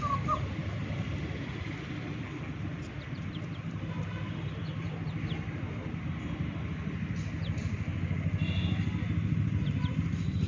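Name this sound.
motor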